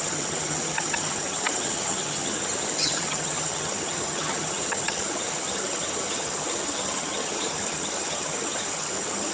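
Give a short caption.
Steady high-pitched drone of forest insects.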